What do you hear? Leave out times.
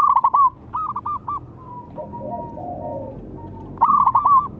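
Zebra dove cooing.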